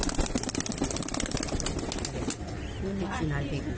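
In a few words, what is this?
pigeon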